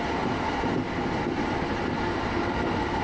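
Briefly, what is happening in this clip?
Interior of a JR Sobu Line Rapid E217-series commuter train running at speed: a continuous rumble of wheels on rail with a steady high hum over it.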